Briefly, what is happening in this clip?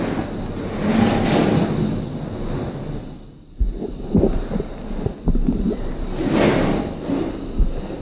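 Climbing down a caged steel ladder: rustling of clothing and handling noise.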